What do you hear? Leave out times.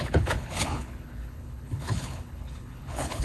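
A paper fuse chart being drawn from its plastic sleeve and unfolded.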